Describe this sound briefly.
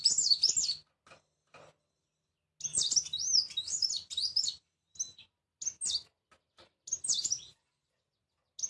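A caged male cericap songbird singing in short bursts of quick, high warbling notes that swoop up and down.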